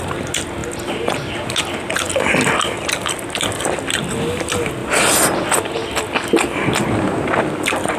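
A person eating close to the microphone: chewing, biting and crunching food, heard as an irregular run of sharp wet clicks and smacks.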